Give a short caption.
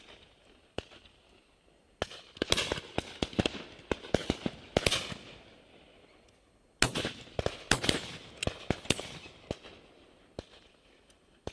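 Many shotguns firing at driven ducks: dozens of shots, some close and loud and others fainter and farther off, each with a short echoing tail. They come in flurries of several shots.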